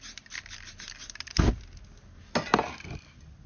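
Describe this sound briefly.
Spray-paint art at work.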